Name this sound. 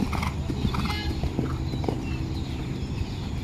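horse hooves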